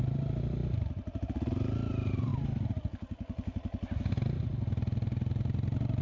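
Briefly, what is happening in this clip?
Yamaha WR155R dirt bike's single-cylinder four-stroke engine running at low revs, rising and falling with the throttle several times as the bike rides a rough dirt trail.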